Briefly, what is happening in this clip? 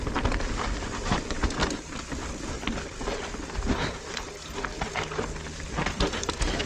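Mountain bike descending a rocky trail at speed: tyres crunching and skittering over loose stone, with frequent sharp knocks and rattles from the bike as it hits rocks and roots.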